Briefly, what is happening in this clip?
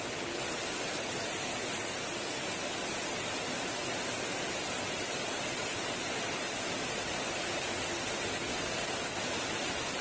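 Heavy rain pouring steadily, a dense even hiss of drops on the ground and puddles.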